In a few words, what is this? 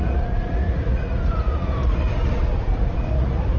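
siren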